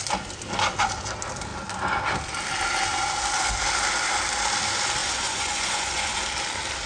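A spatula scraping and clicking against a nonstick frying pan as a cottage-cheese patty is turned over. Then a steady sizzle as the patty fries in sunflower oil, which stops abruptly near the end.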